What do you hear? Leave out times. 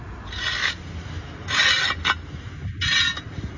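A long-handled tool scraping soil and debris at the mouth of a ground wasp nest.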